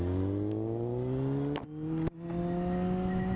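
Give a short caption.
Sport bike engine accelerating hard.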